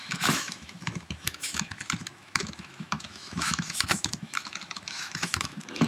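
Typing on a computer keyboard: a fast, irregular run of keystrokes.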